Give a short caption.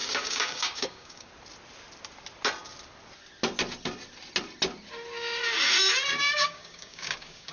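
Water being poured and splashed, with pots and utensils clattering in between, in several separate bursts.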